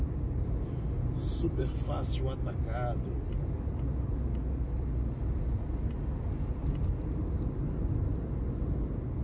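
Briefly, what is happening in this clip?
Road and engine noise heard from inside a moving car at highway speed, a steady low rumble.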